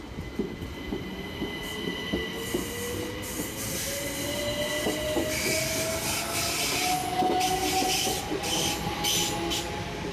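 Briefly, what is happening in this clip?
Class 377 Electrostar electric multiple unit pulling away: its traction motor whine rises steadily in pitch as it accelerates, over wheels clicking on the rails.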